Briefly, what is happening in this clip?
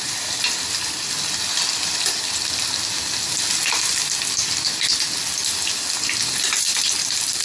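Breadcrumb-coated bread and cheese balls deep-frying in hot oil in a kadai: a steady sizzle with scattered sharp crackles.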